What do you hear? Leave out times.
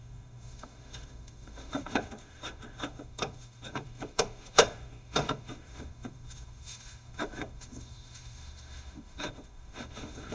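Irregular metal clunks, knocks and scraping as a polyurethane motor mount and its steel bracket are pushed and wiggled by hand into place on the engine.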